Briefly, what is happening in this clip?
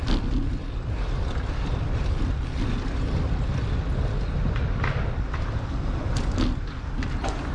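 Bicycle riding along a paved pathway: a steady low rumble of wind on the microphone and tyre noise, with scattered clicks and rattles from the bike.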